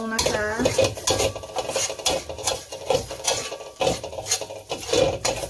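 A metal spatula scraping and knocking against a metal wok in repeated stirring strokes, about two to three a second, as shredded enoki mushrooms are dry-roasted without water.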